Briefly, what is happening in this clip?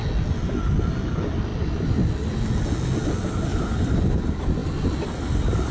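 Fish Winch 2.0 electric drive on a Penn International reel winding in line under load: a faint steady motor whine under a heavy low rumble of wind on the microphone.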